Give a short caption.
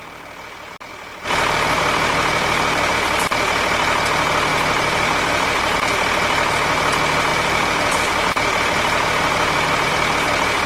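Combine harvester engine running steadily, with a steady high whine and a slow low pulsing.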